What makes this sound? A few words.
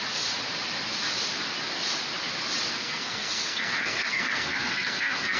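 broom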